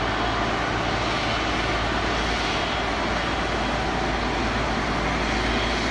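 Jet airliner engines in flight: a steady, unchanging rushing noise with faint steady tones underneath.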